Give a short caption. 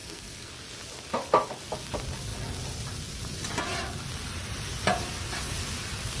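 Food sizzling steadily on a Blackstone flat-top griddle.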